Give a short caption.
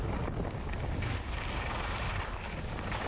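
Wind buffeting the microphone of a skier's camera on a fast downhill run: a steady low rumble with a hiss over it.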